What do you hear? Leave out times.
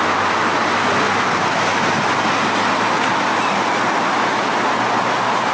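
Steady outdoor background noise.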